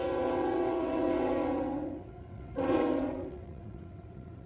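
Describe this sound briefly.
GE ET44AC freight locomotive horn sounding over the low rumble of the passing train.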